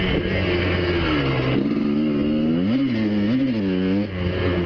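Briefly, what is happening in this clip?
Yamaha Blaster's two-stroke single-cylinder engine revving up and falling back over and over as the quad is ridden hard on a dirt track, the rider working the throttle and gears.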